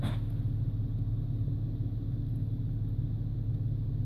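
Toyota FJ Cruiser's V6 engine idling with a steady low hum.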